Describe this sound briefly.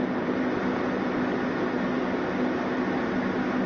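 Engine of a small boat running steadily under way: a loud, constant hum with a few steady tones over an even rush of engine and water noise.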